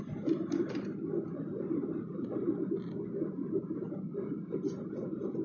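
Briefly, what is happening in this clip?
Steady drone of jet engines and rushing air heard inside an airliner's cabin, deep and even.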